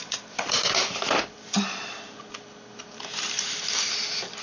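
Scissors cutting into a polystyrene packing block: a quick run of sharp clicks and crunches in the first couple of seconds, then a fainter scraping hiss near the end.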